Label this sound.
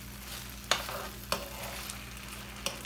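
frying pan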